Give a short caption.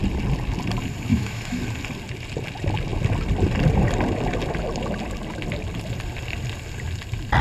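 Underwater scuba sound through a camera housing.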